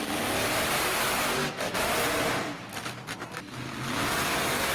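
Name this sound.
monster truck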